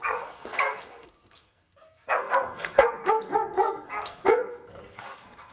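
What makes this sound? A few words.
dog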